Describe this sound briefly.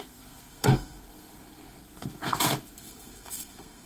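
Handling sounds as a camera lens is lifted out of its cardboard box: separate sharp clicks and knocks.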